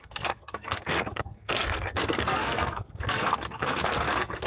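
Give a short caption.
Clear plastic snack bag of oven-baked parmesan crisps crinkling and rustling as it is opened and handled. The crackling comes in short bits.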